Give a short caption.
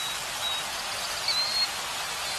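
A steady, even hiss like wind or rain, with a few short faint high chirps scattered through it.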